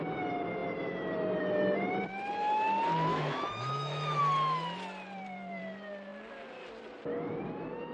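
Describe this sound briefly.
Police car siren wailing in long, slow rises and falls over a running truck engine and road noise during a chase.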